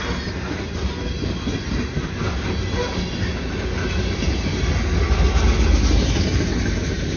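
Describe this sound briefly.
Freight train cars rolling past at close range: a steady rumble with the clickety-clack of wheels over rail joints.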